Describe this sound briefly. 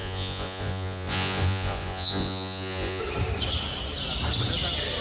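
Indoor volleyball rally on a wooden gym floor: several sharp hits of the ball and short high sneaker squeaks ring out in a large, echoing hall, over players' voices.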